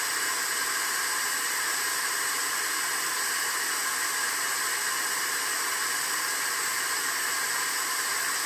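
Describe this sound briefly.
Shop vacuum running steadily, a constant even hiss with no change in pitch or level.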